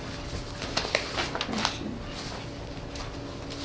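Near-quiet room tone with a few faint, short rustles of paper sheets being handled, mostly in the first two seconds.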